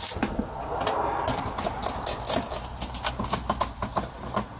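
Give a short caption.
Small screwdriver and screws working on a laptop's plastic bottom case: scattered light clicks and taps at an uneven pace as screws go into the base.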